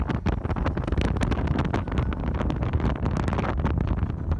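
Wind rushing and buffeting the microphone aboard a speeding rigid inflatable boat, over a steady low rumble from the boat.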